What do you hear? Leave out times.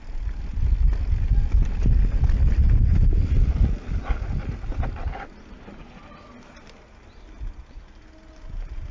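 Mountain bike riding down a rough dirt trail: heavy tyre rumble and rattling knocks from the bike over bumps.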